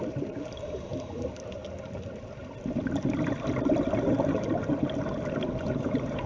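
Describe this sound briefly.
Scuba diver breathing through a regulator underwater.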